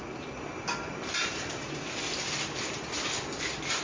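Steady hiss of a portable gas stove burner under a wok of cooking noodles, with a couple of sharp clicks about a second in and lighter ticks and rustles of utensils and packaging in the second half.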